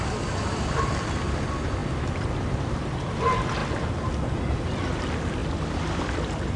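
Wind noise on the microphone over a steady low hum, with a faint short higher sound about three seconds in.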